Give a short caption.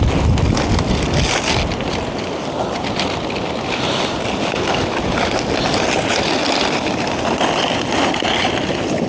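Strong gusty wind buffeting the microphone.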